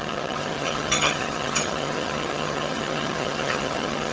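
A few faint metal clicks of a short wrench on the Brown & Sharpe mill's vertical-head bolts as they are snugged up, about a second in and again just before two seconds, over steady shop background noise.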